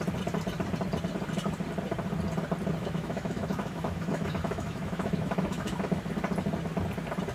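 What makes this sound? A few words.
hookah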